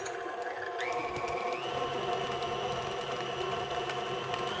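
KitchenAid tilt-head stand mixer running, its flat beater creaming softened butter with icing sugar in the steel bowl. The motor's steady whine steps up in pitch about a second in and again shortly after, as the speed is raised.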